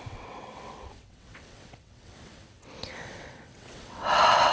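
Breathing close to a chest-clipped microphone: soft breaths in the first second and again about three seconds in, then a much louder, longer breath starting about four seconds in.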